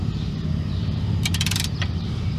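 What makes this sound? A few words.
torque wrench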